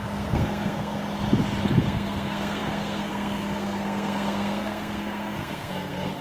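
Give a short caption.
Crawler bulldozer's diesel engine running steadily.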